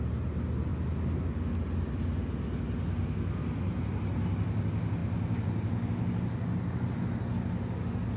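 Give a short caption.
Diesel passenger train locomotive running with a steady low rumble.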